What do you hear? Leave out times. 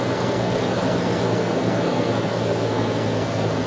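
Inside the cabin of a small single-engine propeller airplane landing.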